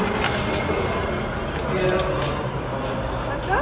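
Steady background hubbub of a busy metro station ticket booth, with faint voices and a few light clicks.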